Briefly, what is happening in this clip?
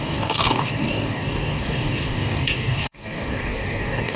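Soup pot of water with chicken heating on the stove: a steady low hiss with a few scattered small wet pops and ticks.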